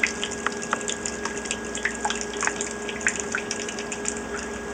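Wort trickling slowly from a cooler mash tun's brass spigot into a plastic pitcher: faint, irregular drips and small plinks, several a second, over a steady low hum. These are the first runnings of a vorlauf, drained real slow so the grain bed doesn't clog.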